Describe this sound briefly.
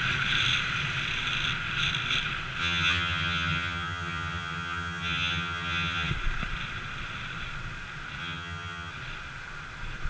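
Wind buffeting the camera microphone and road noise while riding along a street, with a steady high-pitched hum underneath and brief stretches of louder hiss.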